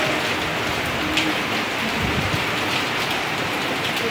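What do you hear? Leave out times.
Steady rain falling, an even, unbroken patter of drops that neither builds nor fades.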